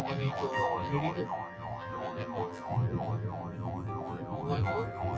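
Emergency vehicle siren in a fast rising-and-falling yelp, a few sweeps a second, heard from inside the responding fire-and-rescue van's cab, over the steady low rumble of the engine and road.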